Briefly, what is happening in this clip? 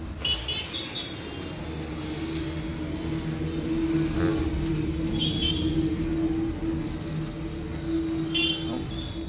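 Street traffic: vehicle engines running steadily.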